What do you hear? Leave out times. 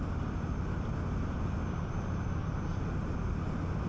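Honda 650 motorcycle engine running steadily at cruising speed, heard from the rider's seat, with wind noise rushing over the microphone.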